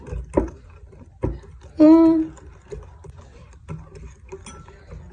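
Wire whisk beating a thick chocolate mixture in a ceramic bowl, with scattered light clicks and taps of the whisk against the bowl. About two seconds in, a short hummed voice sound is the loudest thing.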